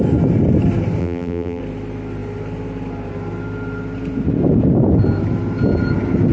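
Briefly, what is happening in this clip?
John Deere mini excavator's diesel engine running under hydraulic load as the bucket drags and levels loose dirt.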